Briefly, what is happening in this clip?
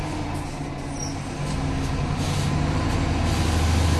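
MAN NL202 CNG city bus with its natural-gas engine running.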